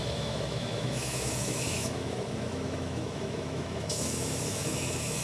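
Small bench sander running steadily while a split bamboo strip is pressed against it twice, about a second in and again about four seconds in, each contact a hissing rub lasting a second or two, flattening the strip's node.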